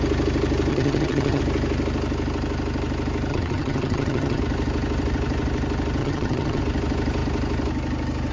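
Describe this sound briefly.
Iveco Eurocargo truck engine idling steadily, heard up close in the open engine bay under the tilted cab.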